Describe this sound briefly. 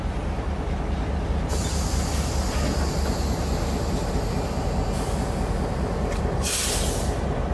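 EMD G12 diesel-electric locomotive rumbling past at crawling speed.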